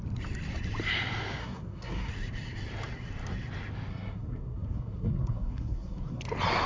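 Wind buffeting the microphone over water lapping and gurgling against a kayak hull, with louder rushes of splashy noise about half a second in and again near the end.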